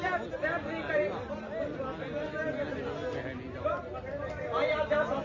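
Crowd of spectators talking, several voices overlapping and calling out, louder near the end.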